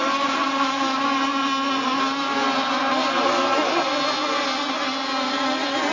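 Radio-controlled racing catamaran running flat out across the water: a steady buzzing motor drone whose pitch wavers slightly.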